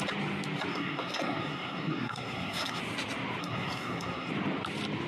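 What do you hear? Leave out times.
Scattered sharp clicks and taps, about twenty of them, from hands working along the hinge line of a carpet-covered plywood platform.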